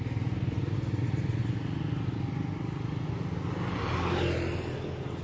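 A steady low engine rumble of road traffic, with a motor scooter passing close by about three and a half seconds in, rising and fading within a second or so.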